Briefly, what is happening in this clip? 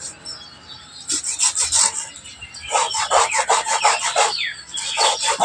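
Sandpaper rubbed back and forth by hand over a carved wooden panel.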